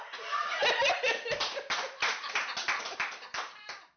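Loud laughter with hand clapping: high-pitched laughing voices in the first second and a half, and irregular claps that carry on after the laughter eases.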